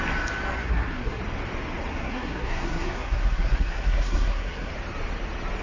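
Steady ambient rumble of a busy subway station or the street around it, with a brief high tone at the start. A low rumble swells about three seconds in and fades a second and a half later.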